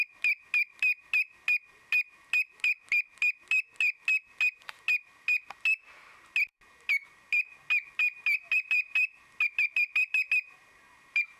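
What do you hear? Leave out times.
Cockatiel calling 'kyo-kyo-kyo' in fast strings of short, high-pitched notes.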